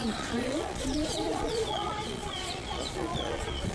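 Birds calling: a short, high, falling chirp repeated about three times a second over a mix of lower, gliding calls, with faint voices in the background.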